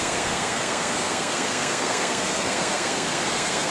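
A large mountain stream rushing, a steady, even sound of running water.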